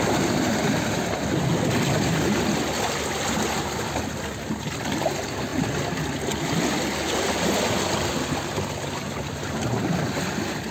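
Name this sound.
water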